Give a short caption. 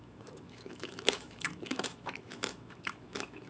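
Close-miked chewing of tanghulu: the hard, glassy sugar coating cracks and crunches between the teeth in many sharp crunches, with softer, wetter chewing of the fruit in between.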